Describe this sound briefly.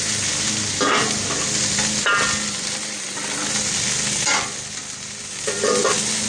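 Hamburger patties sizzling on a homemade steel griddle top, a steady high hiss as their fat renders out. Several sharp metal clanks and scrapes cut in from a spatula and a stainless dome lid being handled on the griddle.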